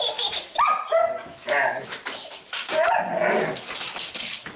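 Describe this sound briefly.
A large dog barking in short bursts, mixed with a toddler's squeals and laughter, over the rattle and knocks of a toy stroller being pushed across a hardwood floor.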